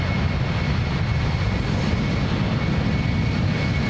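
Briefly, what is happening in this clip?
Jet airliner engines at high power.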